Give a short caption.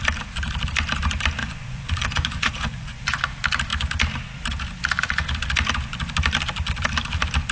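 Fast continuous typing on a Vortex VX8 mechanical keyboard fitted with unlubed Gateron Silent Brown switches, its stabilizers band-aid modded.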